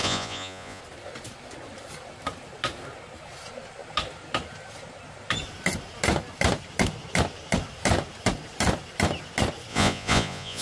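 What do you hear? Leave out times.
Bamboo being worked by hand.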